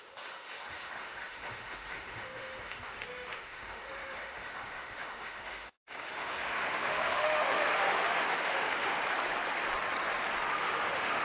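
Audience applauding in a concert hall after a saxophone ensemble performance. About five and a half seconds in, the sound cuts abruptly to a louder burst of standing-ovation applause with some voices in it.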